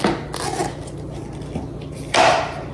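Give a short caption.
A plastic paint cup being handled and set down: two sharp knocks.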